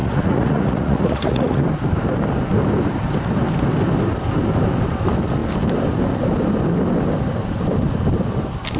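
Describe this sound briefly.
Steady wind rumble on the microphone of a camera carried on a moving bicycle, mixed with tyre and road noise.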